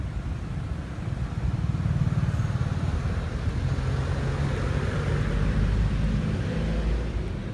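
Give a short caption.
Steady low outdoor rumble that swells and eases in loudness, of the kind left by distant road traffic or wind on the microphone.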